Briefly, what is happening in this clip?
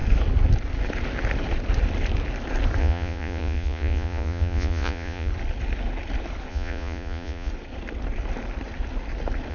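Mountain bike riding down a dirt and gravel trail: tyres crunching over loose gravel with frequent small clicks and rattles from the bike, and wind buffeting the action-camera microphone.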